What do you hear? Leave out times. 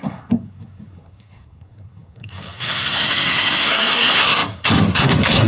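Cordless drill-driver driving a wood screw into an OSB platform: a few faint taps.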